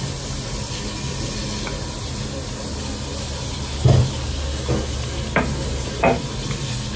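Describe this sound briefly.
Wooden chopsticks clicking and scraping against a ceramic rice bowl and small dishes during a meal.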